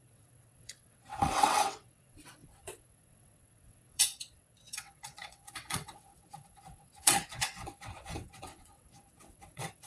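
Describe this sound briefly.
Hands and a screwdriver working on an open sheet-metal power supply case while fitting its cooling fan: scattered clicks, scrapes and metallic clatter, with several sharp knocks.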